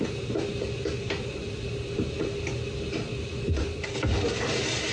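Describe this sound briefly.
Scattered light clicks and knocks of hands at work making corn tortillas.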